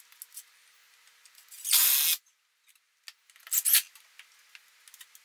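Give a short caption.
Light metallic clicks and rattles from a steel wall-mounting plate and a small level being handled and adjusted against the wall.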